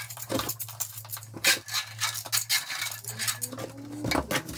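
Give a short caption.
Steel pointing trowel working lime mortar: repeated irregular scrapes and light clinks as mortar is scraped off a board and pressed into the joints of a stone wall.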